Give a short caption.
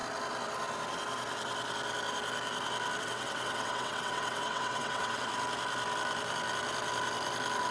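Kearney & Trecker milling machine running a carbide-insert face mill across a cast iron casting: a steady machining noise with held whining tones.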